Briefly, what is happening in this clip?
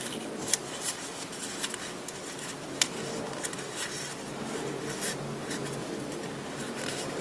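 A sheet of copy paper printed as a dollar bill is handled, folded and creased by hand. It rustles and rubs continuously, with a few sharp, crisp clicks as the creases are pressed down.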